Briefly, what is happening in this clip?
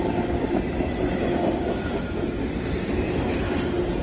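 Freight cars rolling past at close range over bad rail: a continuous, loud rumble and clatter of steel wheels on the track.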